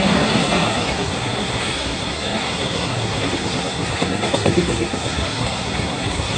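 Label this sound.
freight train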